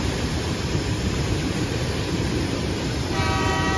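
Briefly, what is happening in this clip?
Empty cane bins of a narrow-gauge Queensland sugarcane train rolling by with a steady low rumble.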